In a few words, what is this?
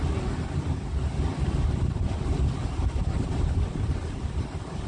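wind noise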